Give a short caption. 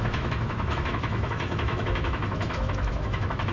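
Roller coaster train running through its helix, heard from onboard: a steady loud rumble of the wheels on the track with rapid rattling and clatter.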